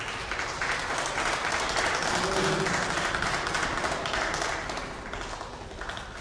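Audience applauding, starting just after an announcement and dying away about five and a half seconds in.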